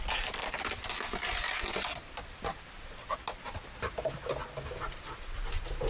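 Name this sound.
plastic bottle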